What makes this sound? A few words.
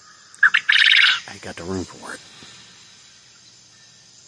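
bird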